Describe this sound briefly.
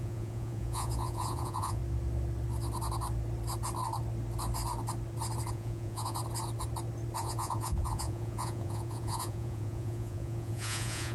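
Pencil scratching faintly on drawing paper in many short strokes, over a steady low hum.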